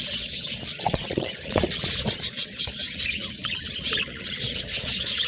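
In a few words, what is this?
budgerigar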